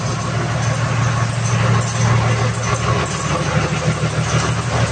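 Toyota Land Cruiser HJ61's 12H-T straight-six turbo diesel idling steadily, an even low engine note, shortly after its first start in about three months.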